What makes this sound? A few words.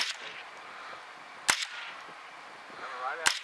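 rifle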